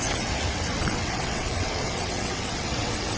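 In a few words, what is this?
ambience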